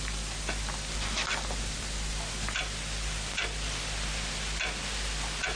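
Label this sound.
clock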